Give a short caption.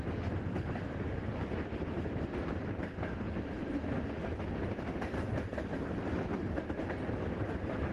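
Passenger train running on the rails, heard from an open carriage window: a steady rolling noise of wheels on track with occasional clicks.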